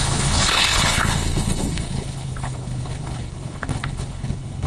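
Car tyre crushing a plastic soda bottle: a sharp burst as the bottle gives way, then a hiss of fizzy cola spraying out, fading over a couple of seconds, over the car's steady engine hum. A few faint clicks follow.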